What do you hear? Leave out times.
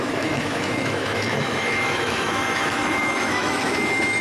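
H0-scale model train, an ÖBB electric locomotive hauling wagons, running over the layout's track: the rumble and light clicking of wheels on rail with a steady high motor whine.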